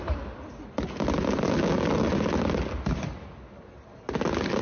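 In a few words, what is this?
fireworks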